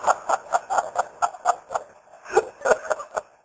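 Laughter after a joke, a quick run of ha-ha pulses fading away, with a short fresh burst of laughing about two and a half seconds in.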